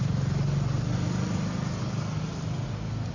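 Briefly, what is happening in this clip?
A car going past on the street.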